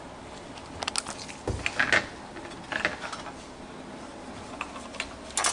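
A few scattered clicks and light clatters as a plastic microwave stirrer cover with its metal stirrer blade is handled, with a duller thump about one and a half seconds in.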